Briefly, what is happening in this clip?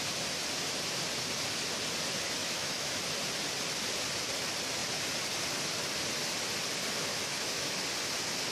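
Waterfall cascading over rocks: a steady, unbroken rush of water.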